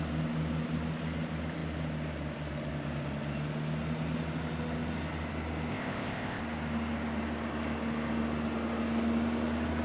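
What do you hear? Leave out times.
Helicopter tow tractors running steadily at a slow towing pace, a steady low engine hum that swells as they pass.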